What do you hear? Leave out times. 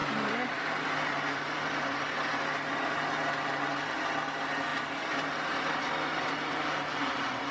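Electric blender running at a steady speed, blending a shake.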